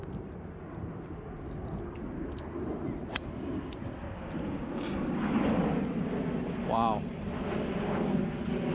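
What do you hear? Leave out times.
A golf driver striking a ball off the tee.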